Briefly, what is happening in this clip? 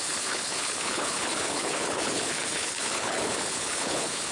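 Plastic tarpaulin rustling and crinkling in irregular bursts as it is dragged and spread over a concrete slab.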